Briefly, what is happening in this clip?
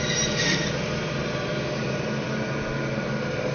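Butcher's meat bandsaw running with a steady hum.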